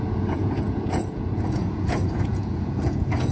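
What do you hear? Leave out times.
A vehicle engine running steadily at an even speed, a low hum, with scattered clicks and rattles over it.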